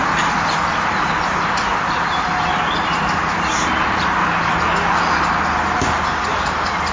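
Outdoor ambience of a small-sided football game on artificial turf: a steady background hiss with faint scattered knocks, and one sharper knock about six seconds in.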